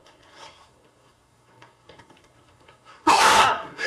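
A quiet room with faint clicks and rustles, then, about three seconds in, a sudden very loud shout from young men bursting in, followed by more loud shouting.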